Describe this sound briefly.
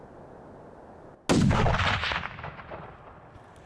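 A single hunting rifle shot cracks out suddenly and rolls away in a long echo.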